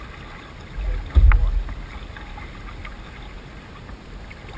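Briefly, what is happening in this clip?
Sounds of a paddled boat under way: a quiet wash of water along the hull, broken by a few sharp knocks and low thumps.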